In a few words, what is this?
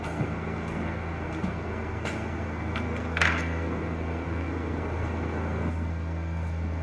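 cassette tape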